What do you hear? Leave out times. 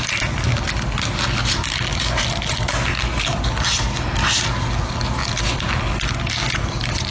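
Folded origami paper crinkling and rustling in many small, irregular crackles as it is twisted by hand into a rose.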